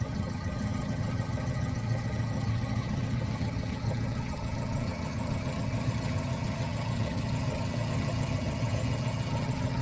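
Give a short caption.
The twin-cam inline-four of a 1966 Alfa Romeo Duetto 1600 Spider idling steadily.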